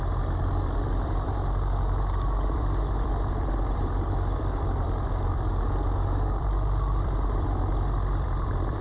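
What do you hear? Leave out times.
Tractor engine running steadily under load while plowing sod.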